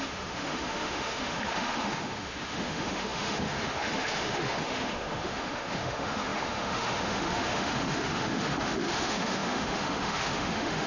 Dubrovnik Rocky Beach Sea by the Wall 02
Recorded at the beach of the City Wall of Dubrovnik, Croatia
Adriatic, Beach, Croatia, Dubrovnik, Ocean, Rocks, Sea, Splash, Summer, Wall, Water, Waves